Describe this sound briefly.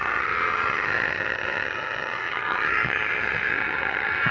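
WAER cordless rechargeable hair clipper running, its blade giving a steady electric buzz, with a few light handling knocks.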